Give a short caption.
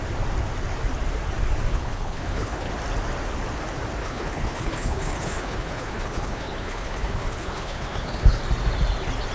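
Shallow stream running over stones.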